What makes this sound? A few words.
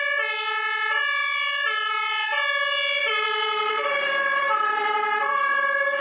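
fire engine siren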